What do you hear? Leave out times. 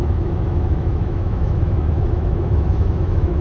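Steady low road rumble heard inside the cabin of a 2023 Hyundai Palisade cruising at highway speed.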